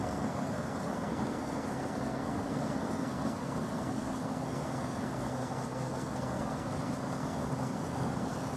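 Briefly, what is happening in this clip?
Vintage Caterpillar D5 diesel crawler tractor running steadily as it slowly tows a Holt combine harvester. It makes an even engine drone with a constant low hum, at steady speed and load.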